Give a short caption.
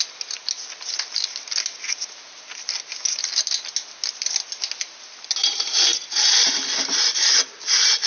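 Hand scraping and rubbing against the rusty, oiled bore of a Panhard M5-type cylinder liner, with no drill running.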